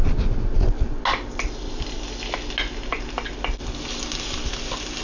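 Minced garlic and fermented black beans sizzling as they hit hot oil in a nonstick wok. There are a few knocks as they are scraped in with a wooden spatula, then ticks of the spatula stirring them. The sizzle grows steadier and brighter about three and a half seconds in.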